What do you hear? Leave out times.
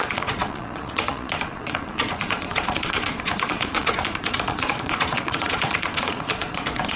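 Fast, steady typing on a Knewkey Rymek typewriter-style mechanical keyboard: a dense stream of key clicks and clacks, broken by a few short pauses.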